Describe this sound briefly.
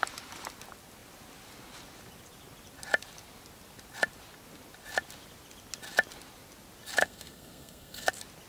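Knife slicing garlic cloves on a split-log cutting board.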